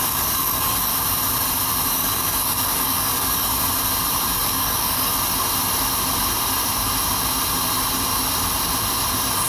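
Steady hiss of blowing air from a hot air rework station, used to reflow the solder balls under MacBook Air soldered-on RAM chips. The treble shifts slightly about nine seconds in.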